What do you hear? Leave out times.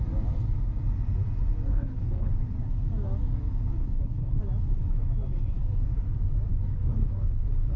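Steady low rumble of a car driving on an unpaved gravel road, heard from inside the cabin.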